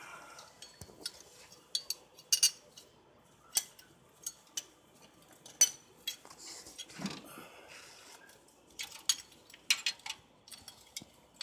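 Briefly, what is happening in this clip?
Metal hand tools clinking and clicking against the engine block while the new crankshaft position sensor is fitted.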